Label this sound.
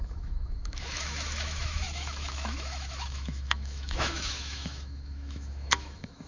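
trolling motor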